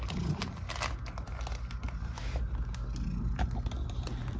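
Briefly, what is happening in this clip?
Domestic cat purring close up, a low steady rumble, with scattered clicks and rustling over it.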